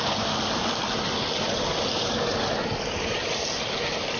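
Storm rain and running water: a steady, even hiss that holds through.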